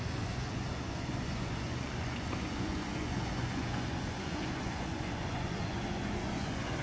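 Steady low rumble of the tanker Stolt Vision's engine as the ship passes close by under way, over an even hiss.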